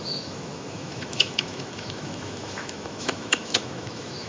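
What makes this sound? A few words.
ambience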